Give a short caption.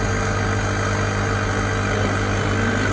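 Cheap 40 W CO2 laser cutter running as it etches 3 mm MDF: a steady mechanical hum, with a few sharp clicks here and there while the laser head moves over the sheet.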